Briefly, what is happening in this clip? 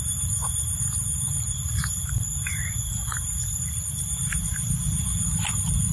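Insects chirring steadily in high, thin, pulsing tones over a low rumble, with small scattered clicks of a young macaque biting and chewing ripe mango.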